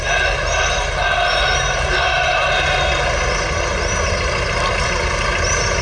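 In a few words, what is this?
ambient noise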